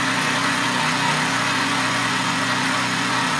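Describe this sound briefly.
Small engine of a walk-behind tractor (motoblock) running steadily, with an even, unchanging tone.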